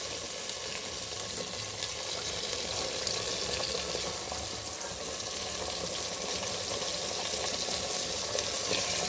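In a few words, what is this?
frying food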